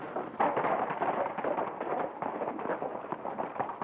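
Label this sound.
horse hooves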